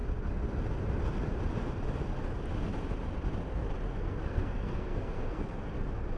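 Steady wind rush on the microphone and road noise of a Yamaha NMAX 155 scooter cruising at about 65 km/h.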